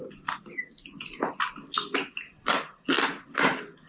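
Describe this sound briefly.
A person chewing and biting into a spicy fried chicken wing: irregular short crunches and mouth clicks.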